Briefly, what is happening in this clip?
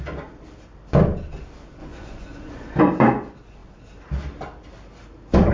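Wooden rolling pin rolling out yeast dough on a wooden tabletop.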